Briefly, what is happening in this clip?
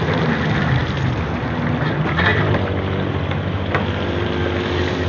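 Battered trout pieces deep-frying in a large karahi of hot oil: a steady sizzle with a low steady hum underneath.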